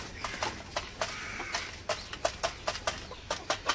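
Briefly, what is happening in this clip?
Pigeons pecking grain from a cut plastic bottle feeder: rapid, irregular clicks and taps of beaks on the plastic and the seed, with a few faint bird calls.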